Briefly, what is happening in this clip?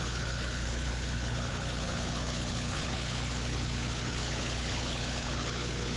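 Gas pressure washer's small engine running steadily, with the hiss of the high-pressure water spray over it.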